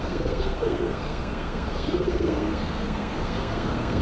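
Pigeon cooing in two short bursts, about half a second in and again about two seconds in, over steady city background noise, with faint high chirps of small birds.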